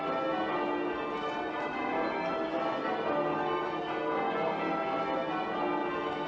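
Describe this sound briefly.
Christchurch Priory's church bells being change-rung full-circle, an unbroken, even stream of bell strokes in rotating order, heard from the ringing chamber beneath the bells.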